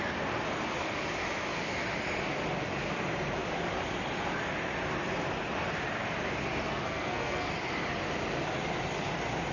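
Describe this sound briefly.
Several go-kart engines running together around an indoor track, a steady buzz whose pitch wavers up and down as the karts speed up and slow for the corners, echoing in the hall.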